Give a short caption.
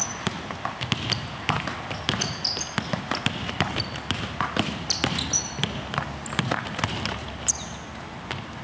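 Basketballs being dribbled fast, bouncing over and over on the court floor, with short high squeaks among the bounces.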